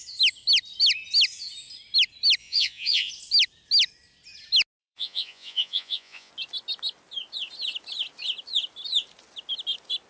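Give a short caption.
Domestic chicken chick peeping, high and rapid, in quick continuous runs.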